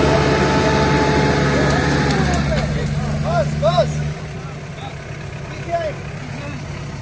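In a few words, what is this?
SUV engine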